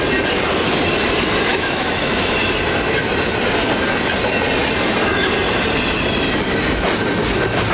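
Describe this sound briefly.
Freight train cars rolling steadily past, wheels clicking over the rails, with faint high wheel squeal at times.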